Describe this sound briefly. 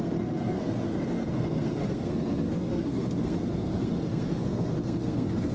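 Cabin noise of a Boeing 767-300ER airliner in climb, heard from a seat over the wing: a loud, steady rush of jet engines and airflow.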